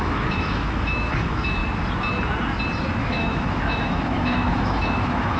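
A narrow-gauge steam locomotive's warning bell ringing in a steady rhythm, about two strokes a second, over a low rumble, as the train comes through the town street.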